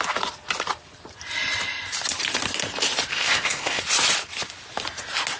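Cardstock scraps being slid into a clear plastic page protector in a ring binder: faint rustling and crinkling of paper against the plastic sleeve, with small taps, picking up about a second in.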